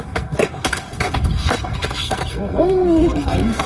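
Skateboard clacking against concrete: a few sharp knocks, the two loudest about a second apart in the first half. A man's voice follows near the end.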